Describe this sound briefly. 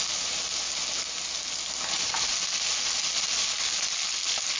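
Green onion sizzling in oil in a nonstick wok, stirred with a wooden spatula that taps against the pan many times.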